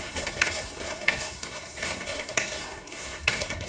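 A spoon stirring and scraping whole spices (fennel seeds, cinnamon, peppercorns, cloves, cardamom) around a nonstick frying pan as they roast, with a scrape or tap about once a second.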